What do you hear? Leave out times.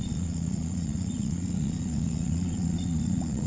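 Insects, crickets, keeping up a steady high-pitched drone.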